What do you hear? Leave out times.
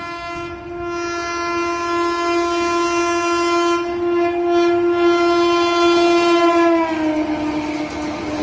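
Kolkata suburban EMU local train sounding a long, steady horn as it approaches at speed.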